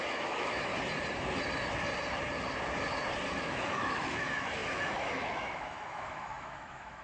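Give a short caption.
Electric multiple-unit passenger train running past on the rails.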